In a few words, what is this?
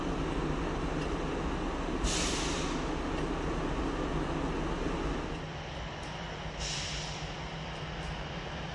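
tram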